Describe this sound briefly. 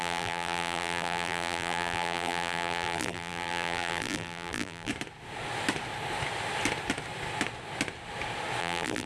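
Aerial firework shells bursting.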